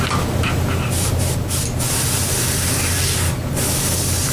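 Airbrush hissing as it sprays paint onto the fins of a fish replica: a few short spurts about a second in, then a longer steady spray with a brief break near the end.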